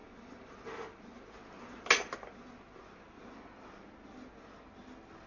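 A sharp click or knock about two seconds in, followed quickly by a couple of smaller clicks, with soft rubbing or shuffling sounds a little over half a second in and again near the end, over faint room hiss.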